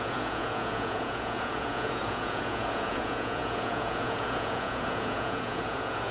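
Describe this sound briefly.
Steady loud roar and hiss of a gas torch singeing plucked chickens, over a constant low machine hum in the processing room.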